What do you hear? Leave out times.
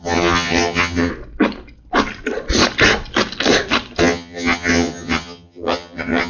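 Fast, loud eating of whole napa cabbage kimchi leaves: wet crunching and chewing with smacking mouth noises, and the squelch of the leaves being torn apart by gloved hands, with brief pauses now and then.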